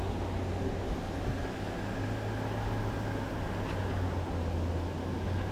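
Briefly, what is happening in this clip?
Steady low motor hum with churning water, from the pond's aerators running.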